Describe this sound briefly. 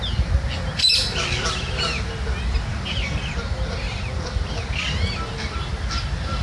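Canada goose goslings peeping, a steady run of short, high-pitched peeps.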